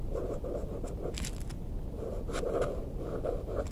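Pen writing on notebook paper: faint, irregular scratching strokes as letters are written.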